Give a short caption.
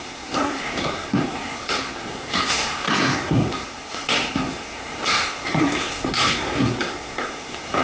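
Homemade crank-and-lever cutter worked by hand.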